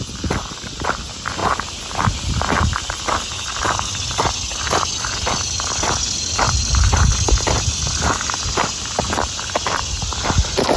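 Footsteps crunching along a gravel road shoulder at an even walking pace, about two steps a second, louder near the end.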